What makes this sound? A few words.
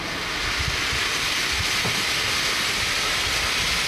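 firework fountain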